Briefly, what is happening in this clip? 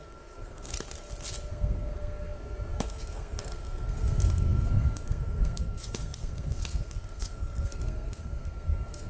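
Stick (MMA) welding arc burning on a joint in thin square steel tube.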